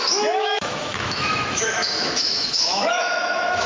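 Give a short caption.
Basketballs bouncing on a hardwood gym floor, with indistinct voices and shouts echoing in the large hall.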